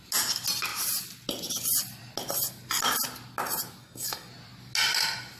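Steel spoon scraping and tapping against a small plate and the rim of a steel bowl, knocking crushed pepper and cumin into the tamarind water: a string of sharp clinks and scrapes, roughly one every half second.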